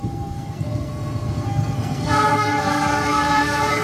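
Diesel locomotive approaching the level crossing with a building rumble. About two seconds in, its air horn starts and holds a sustained chord of several tones.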